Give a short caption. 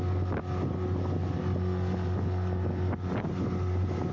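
A small open boat's outboard motor running at speed, a steady low drone, with wind buffeting the microphone and knocks from the hull pounding through the chop.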